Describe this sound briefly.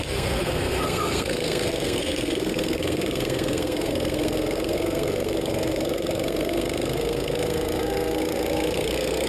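Go-kart engine running as the kart is driven hard, its pitch rising and falling with speed through the corners.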